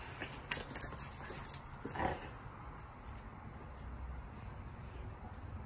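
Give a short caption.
Two dogs play-fighting.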